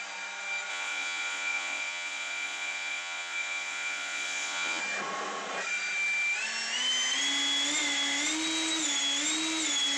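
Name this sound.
leaf blower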